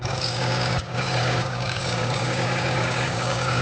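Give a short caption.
Scroll saw running and cutting through a wooden block: a steady motor hum with the fine blade's rapid up-and-down chatter in the wood.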